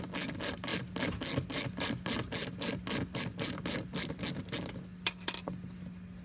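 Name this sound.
ratchet wrench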